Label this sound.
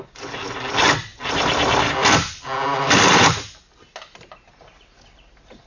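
cordless drill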